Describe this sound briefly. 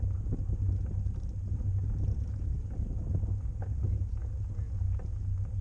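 Wind buffeting the microphone on an open boat deck: a steady, loud low rumble.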